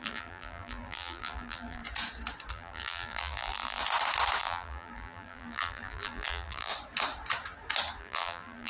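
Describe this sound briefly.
QiYi MoFangGe Master Pyraminx, a plastic pyramid twisty puzzle, clicking and clacking as its layers are turned by hand: scattered single turns.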